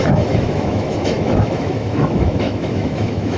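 Train running across a steel truss bridge, heard from on board: a steady rumble with a few uneven clacks each second as the wheels pass over the rail joints.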